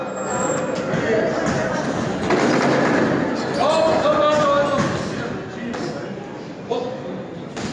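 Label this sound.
bell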